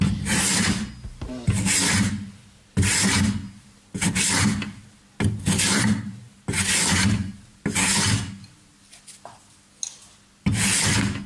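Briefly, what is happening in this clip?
Freshly sharpened old hand plane taking shavings off a softwood board.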